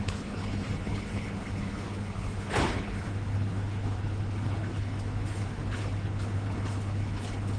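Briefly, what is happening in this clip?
Steady low hum of kitchen equipment.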